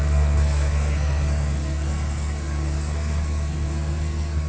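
Diesel engines of a light truck and a minibus pulling up a steep climb. The low engine drone holds a steady pitch and slowly fades as the vehicles pass.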